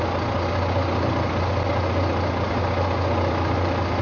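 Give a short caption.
Star 200 truck's six-cylinder diesel engine idling steadily while still warming up after a frosty-morning cold start.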